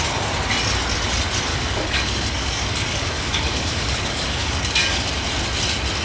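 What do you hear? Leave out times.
Long freight train of covered and tank wagons rolling past close by.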